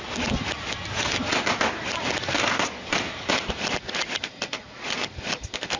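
Homemade motorised balloon-popping machine bursting a string of inflated balloons one after another: a rapid, irregular run of sharp pops.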